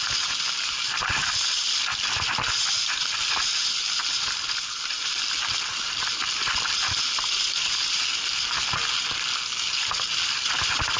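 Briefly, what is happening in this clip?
Mountain bike tyres rolling over a thick layer of dry fallen leaves: a continuous rustle.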